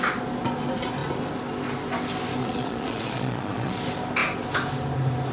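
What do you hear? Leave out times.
Handling noise from a Bengal kitten being held and stroked.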